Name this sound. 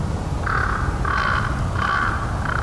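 crow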